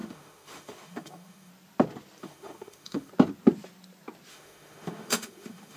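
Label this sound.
handling noise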